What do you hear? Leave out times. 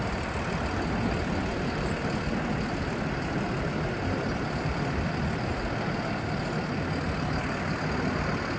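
The 2012 Ford F-750's Cummins 6.7-litre diesel running steadily at idle.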